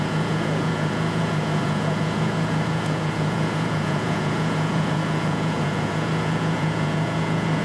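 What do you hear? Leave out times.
Boat outboard motor speeding up.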